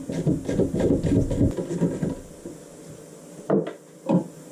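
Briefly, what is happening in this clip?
Clatter and knocks of metal engine parts being handled and worked in a bench vise.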